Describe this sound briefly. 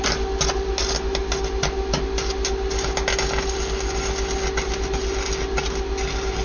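Electric arc welding on 2.5 mm steel sheet with a small portable welder: the arc crackles and sputters unevenly over a steady hum.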